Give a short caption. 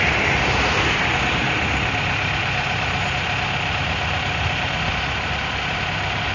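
Heavy diesel engines of a wheeled excavator and a dump truck idling steadily, a continuous low engine sound with no knocks or scraping.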